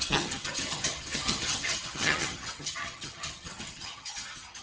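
Mini Australian Shepherds moving about on a hardwood floor, their claws clicking in many quick, uneven taps.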